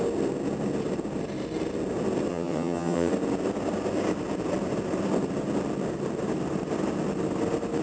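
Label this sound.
car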